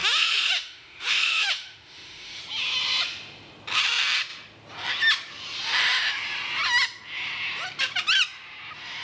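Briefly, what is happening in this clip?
Sulphur-crested cockatoos screeching with harsh, raspy calls.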